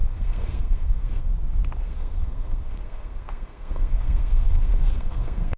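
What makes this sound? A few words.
wind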